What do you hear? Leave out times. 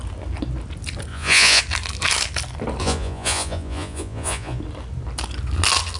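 A person chewing food close to a clip-on microphone.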